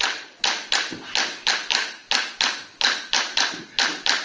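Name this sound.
body percussion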